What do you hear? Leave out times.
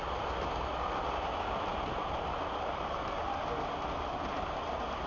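Model trains running past on the layout's tracks.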